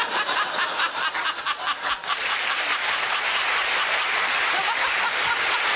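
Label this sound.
audience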